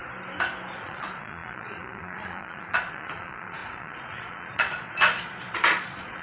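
Metal spoon and fork clinking and scraping against ceramic dishes during a meal. A few scattered clinks, then a cluster of louder ones near the end.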